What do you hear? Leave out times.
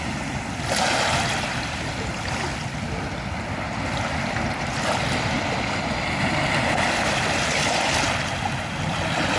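Small waves lapping and washing onto a pebbly sand beach on a calm sea.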